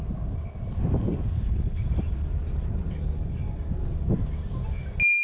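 A steady low outdoor rumble with a few faint soft knocks and small high chirps. About five seconds in, a single bright bell-like ding, the loudest sound here, rings briefly and fades, like an editing transition effect.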